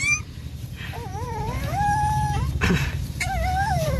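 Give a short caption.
A puppy whimpering.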